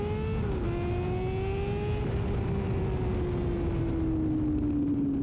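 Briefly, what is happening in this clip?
2019 Yamaha R6's inline-four through an M4 Street Slayer slip-on exhaust with the muffler box (Y-pipe) deleted.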